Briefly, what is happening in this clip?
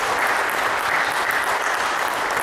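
The final marimba chord dies away faintly.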